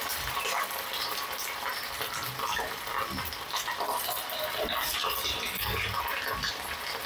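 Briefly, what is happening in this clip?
Oil sizzling and crackling in a small saucepan as spoonfuls of minced meat mixture are dropped in to deep-fry, with a metal spoon clinking against the bowl and pan.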